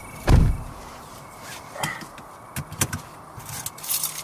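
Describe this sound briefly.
Insects chirping in a regular pulsing rhythm over night hush.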